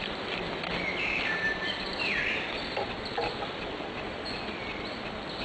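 Birds singing in the background, short chirps and warbles. A few light clicks and crackles come from dry liana being worked by hand, the sharpest two close together about two and a half seconds in.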